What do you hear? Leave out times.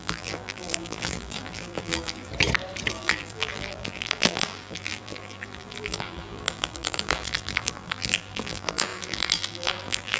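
Tabby cat eating chunks of raw meat right at the microphone: wet chewing with irregular sharp crunches and clicks as it bites and tears, a few much louder than the rest.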